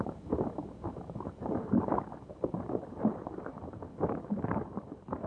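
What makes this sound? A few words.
knocking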